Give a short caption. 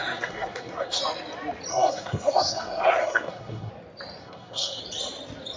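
Indoor basketball game: sneakers squeaking on the hardwood court and a basketball bouncing with a few dull thuds, echoing in a large gym.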